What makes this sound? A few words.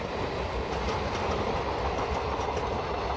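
train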